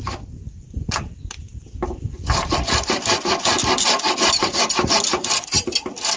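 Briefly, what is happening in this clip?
Steel-framed bow saw cutting through a wooden board, the blade rasping back and forth in repeated strokes.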